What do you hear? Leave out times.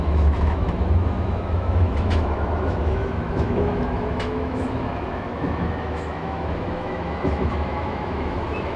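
Nockebybanan light-rail tram running on its line.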